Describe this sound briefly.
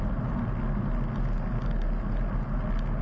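Loud, steady rumble of wind and road noise picked up by a camera on a road bicycle riding through a road tunnel, with traffic noise echoing in the tunnel.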